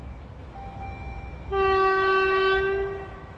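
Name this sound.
train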